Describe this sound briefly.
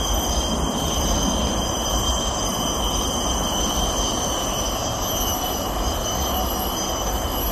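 A steady insect chorus in tropical forest: several constant high-pitched tones held without a break, over a low rumble.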